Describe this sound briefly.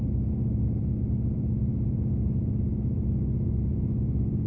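Antonov An-2's nine-cylinder radial engine running steadily in flight, heard from inside the cabin.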